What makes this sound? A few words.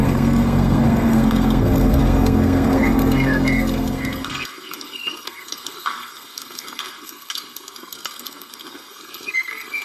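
boat motor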